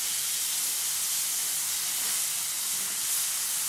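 Chopped tomatoes and onions frying in hot oil in a kadai on a high flame, with a loud, steady sizzle as they are stirred with a wooden spatula.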